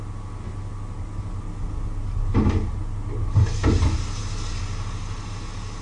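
Two clunks at a kitchen sink, then the tap turned on about three and a half seconds in and water running steadily into the sink, over a steady low hum.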